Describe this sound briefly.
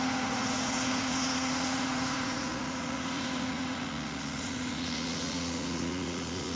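John Deere C670i HillMaster combine harvester running while harvesting wheat: a steady engine and machinery drone.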